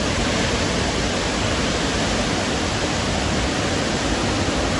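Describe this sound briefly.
Tall waterfall plunging onto rocks and a pool close by: a steady, full rush of falling water and spray.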